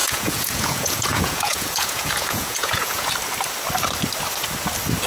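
German shorthaired pointer eating watermelon: wet, irregular chewing and crunching with clicks and smacks.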